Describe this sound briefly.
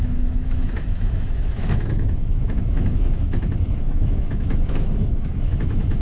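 London bus on the move: steady engine and road rumble with scattered knocks and rattles from the bodywork.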